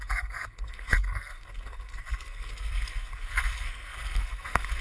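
Downhill mountain bike rolling fast over a dirt trail, heard from a helmet camera: wind buffeting the microphone, steady tyre noise on the dirt, and a few sharp rattles from the bike over bumps.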